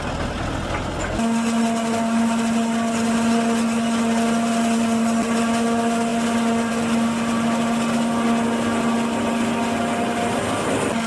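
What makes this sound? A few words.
drone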